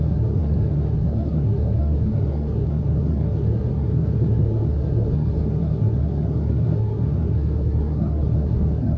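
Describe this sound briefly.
Bus engine running, heard from inside the saloon as a steady low hum.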